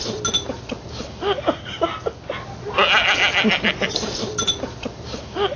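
A woman laughing in high, bleating, trembling bursts, loudest for about a second near the middle, with chopsticks and dishes clinking now and then.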